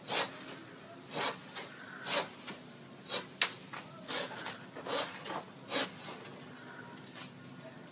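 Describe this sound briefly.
Hand saw cutting into a small tree trunk.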